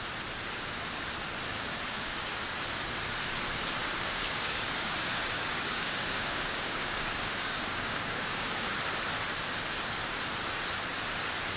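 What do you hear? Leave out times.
Steady rain: an even, unbroken hiss with no single drops or thunder standing out.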